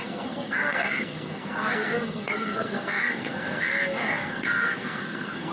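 A cleaver chopping raw chicken on a wooden stump block: five sharp chops at uneven intervals. Crows caw repeatedly in between.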